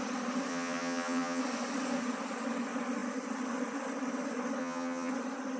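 Steady, dense buzzing of a mass of honeybees, a low hum with many overtones, as a disturbed colony is hand-transferred into a wooden box hive.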